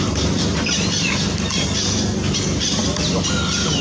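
High-pitched animal calls: a few short curving cries about a second in, then near the end a call that slides down in pitch and holds. Scattered sharp clicks and a steady low rumble run underneath.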